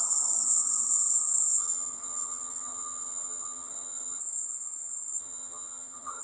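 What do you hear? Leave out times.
Passenger train hauled by an FS E.402B electric locomotive passing through a station.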